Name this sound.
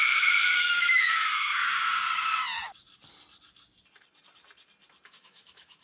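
scream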